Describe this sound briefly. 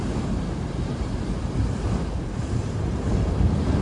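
Low road and engine rumble heard from inside a moving car.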